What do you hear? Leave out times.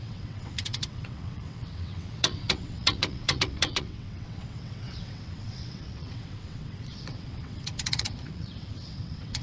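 Click-type torque wrench ratcheting in several short runs of sharp metallic clicks, tightening a front brake caliper slide bolt to torque.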